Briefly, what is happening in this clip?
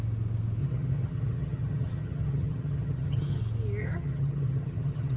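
A steady low hum throughout, with light rustling of paper and fabric being handled.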